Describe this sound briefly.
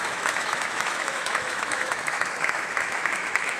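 A large audience applauding, dense clapping from many hands, steady throughout.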